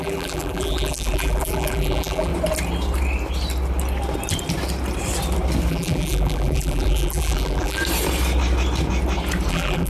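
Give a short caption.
People eating by hand: chewing and lip-smacking, with many small scattered clicks, over a steady low hum.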